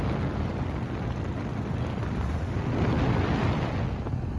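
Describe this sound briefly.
Wind rushing over the microphone of a motorcycle riding at highway speed, mixed with motorcycle engine and road noise.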